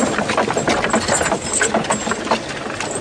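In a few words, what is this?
horse and cart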